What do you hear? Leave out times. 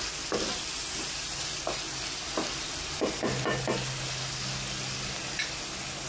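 Chicken pieces in a thick sauce sizzling in a frying pan while a wooden spatula stirs them, knocking against the pan now and then.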